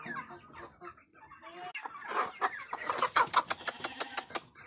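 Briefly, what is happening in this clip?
A flock of Light Brahma chickens clucking, many overlapping short calls.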